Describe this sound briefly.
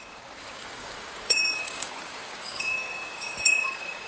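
Repeated bright metallic clinks, each ringing briefly on the same few tones, come in irregular clusters of a few strikes with short pauses between. Under them runs the steady rush of flowing water.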